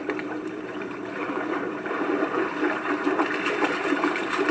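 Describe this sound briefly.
Water splashing as a German Shepherd wades and lunges through shallow lake water.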